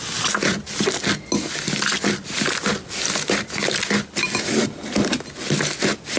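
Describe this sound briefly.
Hands stretching, kneading and pulling apart slime, making a dense run of sticky crackles and tearing sounds.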